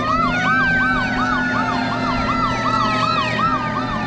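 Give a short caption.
Fire engine's mechanical siren wound up.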